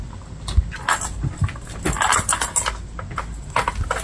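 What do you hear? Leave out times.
Irregular soft clicks and scratches of a kitten playing on an upholstered armchair, its claws catching on the fabric. A faint, steady low hum lies underneath.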